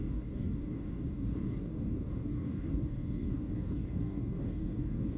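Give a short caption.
Steady cabin noise of a Boeing 737-700 in flight, heard from a rear window seat: the deep, even rumble of the CFM56-7B engines and the rushing airflow, with a faint steady high whine above it.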